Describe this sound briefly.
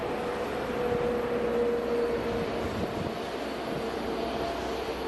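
Freight train behind an electric locomotive rolling around a curve.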